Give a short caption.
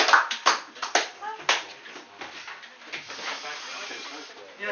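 Audience applauding.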